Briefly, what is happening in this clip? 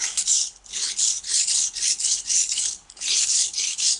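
Kitchen knife being sharpened on a whetstone: the steel blade rasps across the stone in rapid back-and-forth strokes, with a few short pauses.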